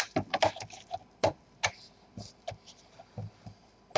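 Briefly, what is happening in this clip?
Plastic clicks and snaps from an Alienware M14x laptop's plastic casing being pried at with a plastic pry tool, its clips working loose. The clicks come in irregular runs.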